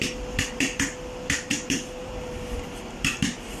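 Hand tapping a tipped-up mixing bowl to knock the last of the flour out: a series of short, sharp taps in small groups.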